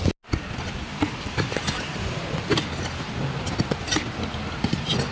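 Hand hoes digging into dry soil: irregular light knocks and scrapes of metal blades striking the ground, a few a second.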